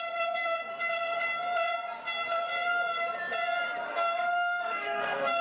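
A horn held in one long, steady, high note through a crowd's chatter and shouting; the voices grow louder near the end.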